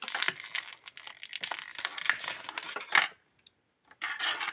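Clear plastic blister packaging crinkling and clicking as hands work it open and handle it, stopping for under a second about three and a half seconds in before rustling again.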